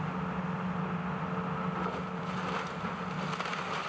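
Hydraulic demolition excavator's diesel engine running steadily as its grapple pulls down a brick building. From about two seconds in, debris cracks and crunches as it falls.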